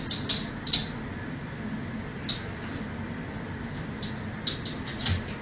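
A cat's claws ticking and scratching against the mirror glass as it swats at its reflection: a quick run of sharp taps in the first second, a single one about two and a half seconds in, and another run near the end, over a steady low room hum.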